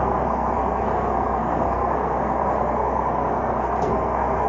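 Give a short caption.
Heavy truck's diesel engine idling steadily.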